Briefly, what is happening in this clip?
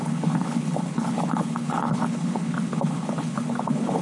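Muffled underwater noise picked up by a camera in a waterproof housing: a steady low rumble with irregular soft knocks and clicks.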